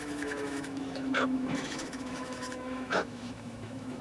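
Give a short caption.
A toothbrush scrubbing old dust out of the opened plastic housing of a yacht's circuit breaker.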